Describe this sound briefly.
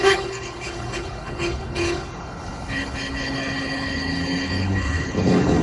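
Semi truck air horn blown in several short blasts.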